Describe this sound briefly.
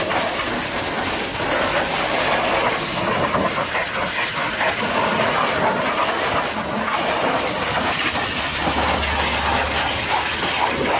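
High-pressure washer lance spraying water onto the mud-caked steel chassis and leaf springs of a small dump truck: a steady rushing hiss.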